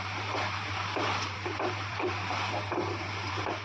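Wooden spatula stirring a thick mix of flattened rice, jaggery and grated coconut in a metal kadai. It scrapes and knocks against the pan about six times, at a steady pace.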